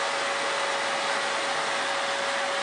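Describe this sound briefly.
Canister vacuum cleaner running steadily: a constant rush of air with a steady whine from the motor.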